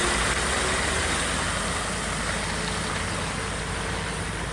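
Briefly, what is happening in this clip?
Diesel tractor-trailer engine running.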